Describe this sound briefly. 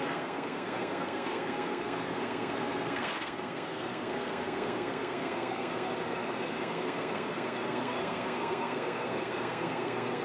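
Printing-plant book production line running: a steady mechanical din from the bindery and conveyor machinery with a faint steady hum, broken by a few sharp clacks.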